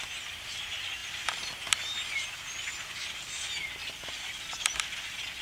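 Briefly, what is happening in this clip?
A huge flock of blackbirds calling all at once: a dense, steady chatter of many overlapping chirps and whistles.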